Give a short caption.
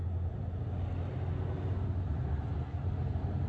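Twin Cummins LTA50L V16 diesel engines of the locomotive running with a steady low drone, heard from the open-windowed coach behind it, mixed with wheel-on-rail noise.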